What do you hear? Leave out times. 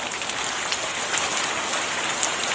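Steady rain, many small drop ticks over an even hiss that stays unchanged throughout.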